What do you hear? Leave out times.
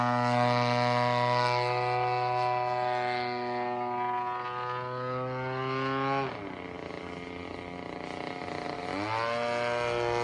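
Propeller plane's engine running at high power.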